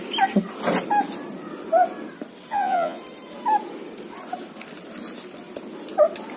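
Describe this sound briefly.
German Shepherd puppies whining and yelping in many short, high squeaks, with scuffling noises in between as they tumble over one another.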